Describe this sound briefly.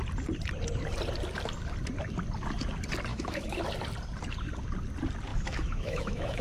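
A kayak being paddled across calm water: repeated paddle strokes with water splashing and dripping off the blades, and a steady low rumble underneath.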